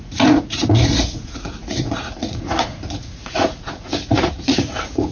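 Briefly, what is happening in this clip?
Plastic clicks and knocks from handling a Bendix washing machine's detergent drawer and porthole door, scattered through.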